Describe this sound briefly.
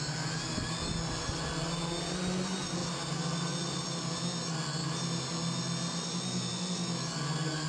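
Brushless motors and propellers of a Y6 multirotor (six rotors on three arms), heard from the camera hard-mounted on its frame: a loud steady whine whose pitch wavers up and down as the throttle changes while it hovers and climbs.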